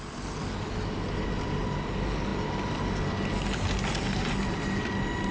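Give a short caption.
Small electric motor of a Lego model train running.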